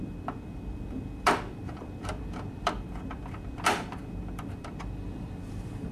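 Sharp clicks and knocks of a printer logic card being set into a dot matrix printer's plastic lower case and metal chassis, the loudest about a second and a half and three and a half seconds in, with lighter clicks between.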